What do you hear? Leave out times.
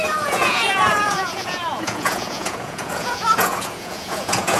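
Children's voices: excited, high-pitched shouts and squeals in several bursts, with no clear words.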